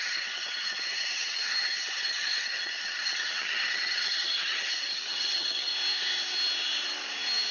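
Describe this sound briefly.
The twin Williams FJ44 turbofans of a Hawker Beechcraft Premier I jet whine steadily at taxi power, with several high steady whine tones over a rush of noise.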